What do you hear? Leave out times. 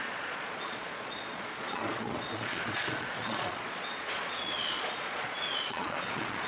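A cricket chirping steadily.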